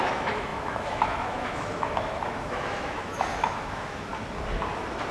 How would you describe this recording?
Inside a horse stable. The sound of the horse hooves on the stone pavement and their snorting. In the distance some horse keepers talking while cleaning the floor and a stable. Hosingen, Pferdestall, In einem Pferdestall. Das Geräusch von Pferdehufen auf dem Steinboden und ihr Schnauben. In der Ferne einige Pferdepfleger, die sich unterhalten, während sie den Boden und einen Stall sauber machen. Hosingen, étable à chevaux, A l’intérieur d’une étable à chevaux. Le bruit des sabots des chevaux sur le sol en pierre et leur hennissement. Un peu plus loin, des palefreniers discutent en nettoyant le sol et une étable.